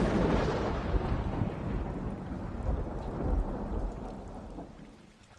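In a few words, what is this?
thunder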